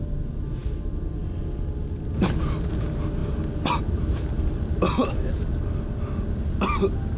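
A person coughing and gagging in four fits over several seconds, the third a double cough and the loudest, over a low steady rumble.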